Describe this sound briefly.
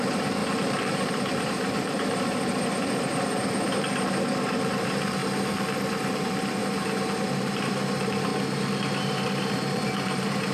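Vertical milling machine cutting a metal plate: the spindle motor runs with a steady hum and a high whine under the continuous grinding of the cutter taking metal off, throwing chips.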